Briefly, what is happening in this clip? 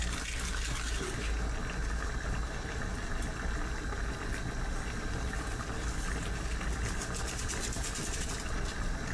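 Chilli con carne frying and sizzling in a pot while a spoon stirs and scrapes through the mince, tomatoes and baked beans.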